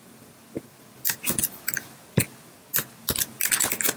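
Computer keyboard and mouse clicks: quiet for about a second, then a string of separate sharp clicks that come quicker near the end as typing starts.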